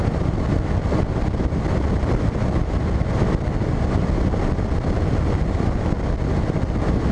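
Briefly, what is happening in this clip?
Phoenix bass boat running across open water: a loud, steady rush of outboard motor and wind buffeting the microphone, unchanging throughout.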